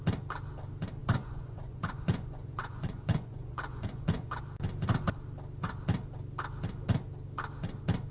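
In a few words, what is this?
ticking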